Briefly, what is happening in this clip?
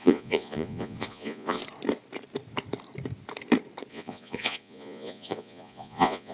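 Close-miked biting and chewing of dry edible clay: crisp, irregular crunches as pieces are bitten off and ground between the teeth.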